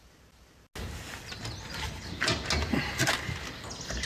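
Silence for about a second, then a faint outdoor background with a handful of light knocks and clicks, the clearest of them about two and a half to three and a half seconds in.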